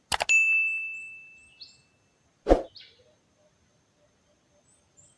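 Two quick sharp knocks, then a ringing ding that fades away over about two seconds; a single louder knock follows about two and a half seconds in, with faint short high chirps in the background.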